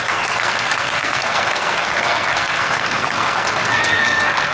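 Stadium crowd applauding, a dense patter of many hands clapping that swells at the start and thins out near the end.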